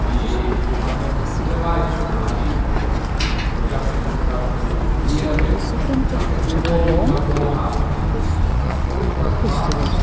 Independence Place, Minsk, Belarus, at the church
2 August